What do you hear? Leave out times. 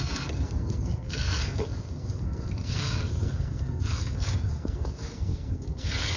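Dry, gritty sandy chunks crumbling between the hands.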